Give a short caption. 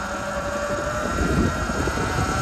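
Sur-Ron electric dirt bike pulling away from a stop, its motor whine rising in pitch as it gathers speed.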